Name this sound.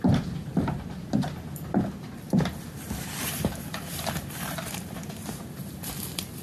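footsteps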